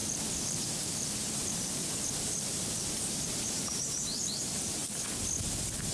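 Steady, loud outdoor hiss, with short high chirps repeating through it and a couple of quick falling whistles about four seconds in.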